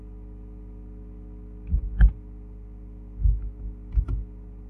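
A few scattered computer keyboard key presses, each a dull thud with a click, two near two seconds in and two more about four seconds in, over a steady electrical hum.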